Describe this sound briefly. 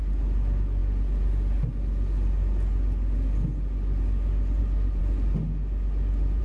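Crawler excavator's diesel engine running steadily under load as the machine digs in mud, with occasional knocks from the working bucket and arm.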